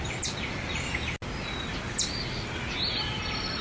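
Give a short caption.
Forest ambience.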